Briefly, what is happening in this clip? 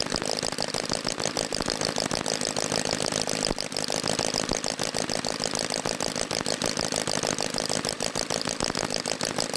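A 25cc horizontally opposed four-cylinder four-stroke model engine (L C Mason's Mastiff) running steadily with a fast, even patter of firing pulses.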